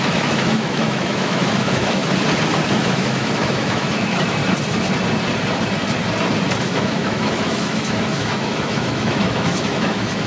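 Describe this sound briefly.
Tyre shredding and crushing line running, with belt conveyors carrying shredded rubber chips: a steady, dense mechanical rumble with continuous fine clattering.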